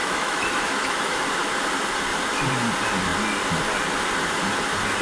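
Steady low hiss of background noise, with no distinct work sound; a faint low voice murmurs briefly about halfway through.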